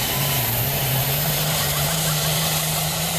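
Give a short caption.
Pulling tractor's diesel engine running flat out under heavy load as it drags the weight-transfer sled down the track.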